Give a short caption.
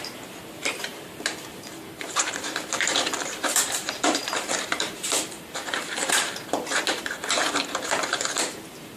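Cat moving about inside a cardboard box, its paws and claws tapping, scratching and rustling on the cardboard in irregular bursts.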